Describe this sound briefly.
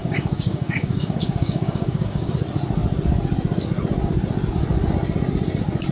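Swamp ambience: small birds chirping in short, repeated high calls, over a steady, fast low pulsing.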